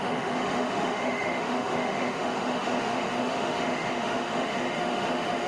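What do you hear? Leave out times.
RC model semi-truck's sound module playing a running diesel engine sound with a reversing beeper, a regular high beep repeating steadily while the truck backs its flatbed trailer.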